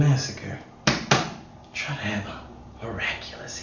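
A man's voice making short, breathy sounds with no clear words, with two sharp clicks close together about a second in.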